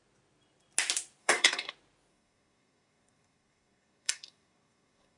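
Small flush cutters snipping and crunching through a toy car's plastic interior piece. There are a couple of light clicks, then two louder crackling cuts about a second in, and one more snip about four seconds in.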